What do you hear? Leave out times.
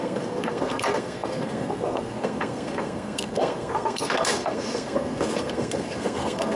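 Clicks, rattles and a few sharper knocks of metal and plastic parts being handled as a hard drive in its metal drive bracket is pulled out of a desktop computer case and its cables are moved aside.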